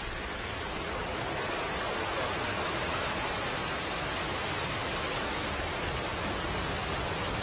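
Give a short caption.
Falcon 9 first stage's nine Merlin engines at liftoff.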